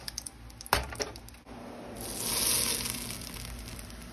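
Metal tongs clicking against a pan of foaming browned butter, with one sharp knock about a second in. Then a hissing sizzle as the hot browned butter is poured onto riced potatoes, loudest a little past the middle, before the sound cuts off abruptly near the end.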